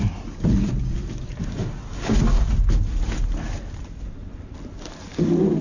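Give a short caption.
Cardboard boxes being shifted and dragged about inside a steel dumpster: irregular knocks, scrapes and rustling against the bin's metal walls, with several stretches of low rumble.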